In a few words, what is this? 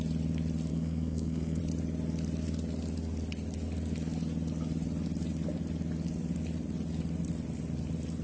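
engine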